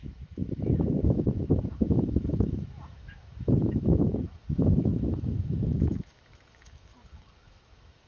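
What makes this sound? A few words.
dog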